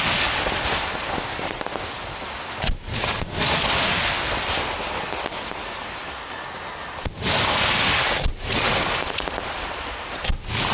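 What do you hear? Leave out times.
Aerial fireworks shells firing from 4- to 6-inch mortar tubes close by.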